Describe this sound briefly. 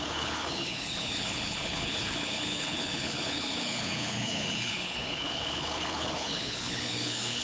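Portable jobsite table saw running continuously while ripping pine boards lengthwise. The motor's high whine sags several times as the blade takes the wood and climbs back as each pass finishes.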